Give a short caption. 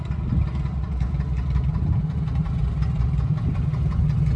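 1945 Luscombe 8A's four-cylinder Continental A-65 engine and propeller running at low power while the airplane taxis.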